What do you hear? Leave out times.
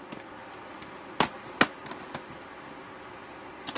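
Irregular clicks and taps of hands handling a smartphone and a clear plastic tool case on a rubber work mat, some in quick pairs, over a steady background hiss.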